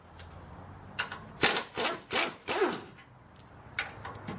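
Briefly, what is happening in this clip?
Pneumatic impact wrench rattling in short bursts as it works loose 17 mm hitch bolts.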